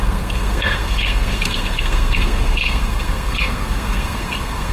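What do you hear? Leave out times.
Scattered light clicks and taps of small metal hardware, bolts, nuts and mounting brackets, being handled and fitted into the metal rails of a rooftop tent base.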